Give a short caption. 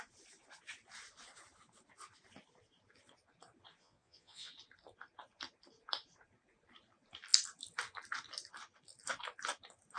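Close-miked mouth sounds of eating curried boiled egg and rice by hand: wet chewing and sharp crunching bites.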